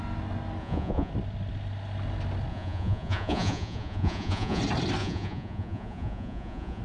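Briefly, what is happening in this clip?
Kobelco mini excavator's diesel engine running steadily under load as its bucket digs and scrapes out soil and old sidewalk.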